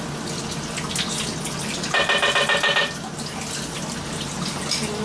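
Kitchen sink tap running steadily while raw chicken is rinsed under it. About one and a half seconds in, a rapid trilling ring cuts across it for about a second.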